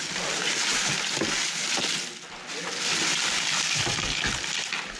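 Plastic bag rustling and crinkling as gloved hands pull a bag out of a plastic cooler and dig through it, with a few light knocks of items against the cooler.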